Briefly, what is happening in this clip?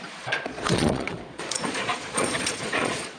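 Keys jangling amid clicks and knocks of handling and doors.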